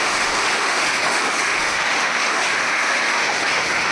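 A roomful of people clapping together, a dense, steady applause.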